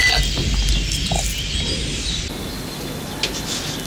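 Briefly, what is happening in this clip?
A metal spoon clinking and scraping against a ceramic plate as it cuts into a soft cake: a few light clinks.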